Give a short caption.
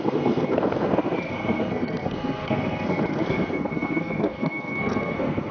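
Gas-engined RC Spitfire warbird, a 3W 85 petrol engine swinging a three-blade propeller, flying overhead with a continuous engine drone.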